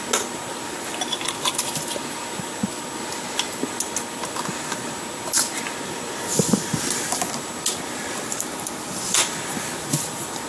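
Scattered sharp clicks and taps at irregular intervals, a few of them much louder than the rest, over faint room tone.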